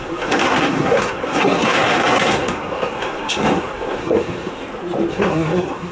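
Rustling, scraping and a few sharp clicks from a cardboard box and its contents being handled and opened by hand.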